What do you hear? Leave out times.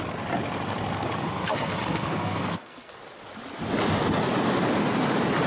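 Open-sea water and wind noise, the wash of waves.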